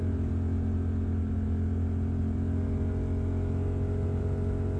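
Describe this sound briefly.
Vehicle engine running steadily under way on a dirt road, with tyre and road noise.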